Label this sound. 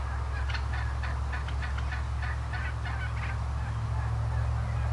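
turkey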